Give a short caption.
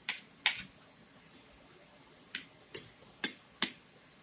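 Close-up eating sounds: sharp mouth clicks and smacks while chewing, mixed with a spoon and fork clicking against a ceramic plate. The clicks come irregularly, some singly and some in quick runs.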